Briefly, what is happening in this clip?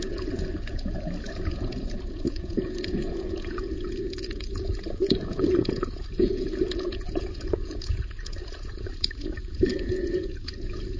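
Muffled underwater water noise from a camera held just below the surface while snorkeling: a steady low rumble of moving water that swells and fades, with faint scattered ticks.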